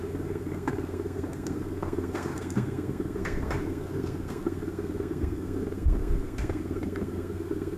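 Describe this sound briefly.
A steady low hum.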